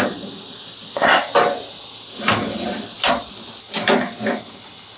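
Metal oven tray being slid out along the oven's shelf runners: a few short, quiet scrapes and clicks, with one sharper click a little past three seconds.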